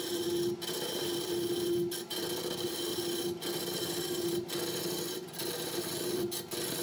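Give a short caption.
A turning tool cuts into a large wooden blank spinning on a belt-driven wood lathe: a loud, scraping hiss of shavings tearing off, broken by rapid brief gaps, over a steady hum.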